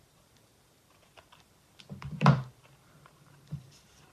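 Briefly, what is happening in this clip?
Scissors trimming overhanging strips of patterned paper from the edge of a card: a few quiet snips and paper rustles.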